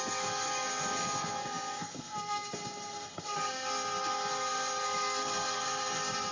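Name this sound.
train horn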